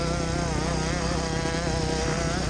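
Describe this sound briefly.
Honda dirt bike engine running while being ridden.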